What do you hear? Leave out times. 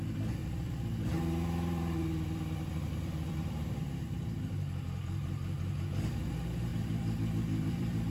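Yamaha XJ750's air-cooled inline-four engine running steadily.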